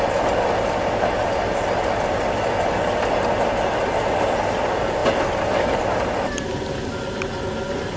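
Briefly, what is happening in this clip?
Passenger train running, heard from inside the carriage.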